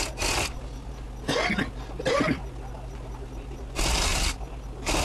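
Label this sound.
tufting gun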